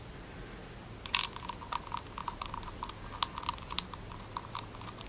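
Small Phillips screwdriver backing a screw out of a 2.5-inch laptop hard drive's side mounting bracket: faint, irregular metal clicks and ticks, starting about a second in and stopping near the end.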